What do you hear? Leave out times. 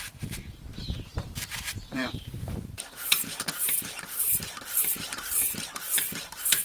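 Rubber tyre bead being levered and pressed back onto a steel wheel rim, with irregular scraping, rubbing and knocks.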